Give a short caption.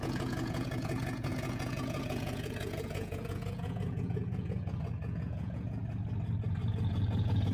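Small-block Chevy V8 in a 1968 Chevrolet Caprice being started for the first time after its install.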